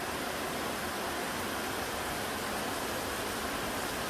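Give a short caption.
Heavy rain falling steadily.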